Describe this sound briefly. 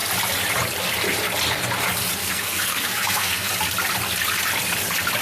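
Kitchen tap running into a stainless steel sink while a tomato is rinsed by hand under the stream, a steady splashing.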